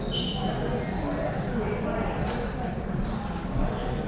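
Indistinct chatter of several voices in a large sports hall, with a brief high-pitched squeak about a third of a second in.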